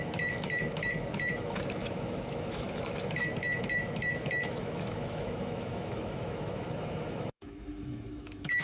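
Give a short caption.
Microwave oven control panel beeping as the cooking time is set.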